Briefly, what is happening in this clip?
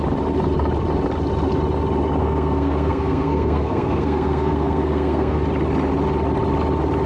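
Sailboat's engine running steadily while motoring under way.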